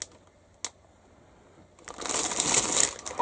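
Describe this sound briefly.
Plastic model-kit sprues clicking and tapping against each other as they are handled.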